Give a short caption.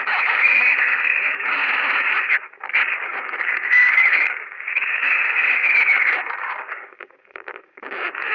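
Harsh, heavily distorted noise-rock racket, narrow and tinny as if through a webcam microphone.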